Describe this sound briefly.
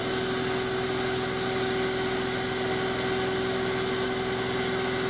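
An engine running steadily at constant speed, giving an unchanging hum.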